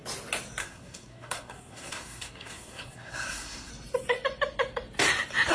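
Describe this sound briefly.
Plastic cat ball-track toy knocking and rattling on a wooden floor as a cat moves about with the toy stuck over its head.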